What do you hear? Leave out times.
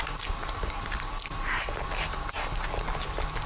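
Biting and chewing of a soft purple-and-white dessert, close to a clip-on microphone, with many quick irregular sharp clicks from the mouth and food.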